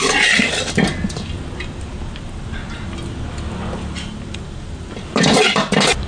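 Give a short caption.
Metal spatula scraping and clanking against a steel wok while food is scooped out onto a plate.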